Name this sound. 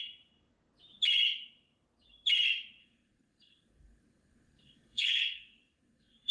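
budgerigar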